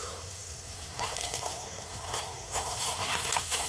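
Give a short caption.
Dry tinder bundle crinkling and crackling softly in the hands while breath is blown into it to bring a friction-fire ember to flame.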